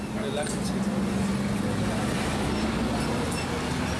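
Street traffic noise with a steady low engine hum, under background voices.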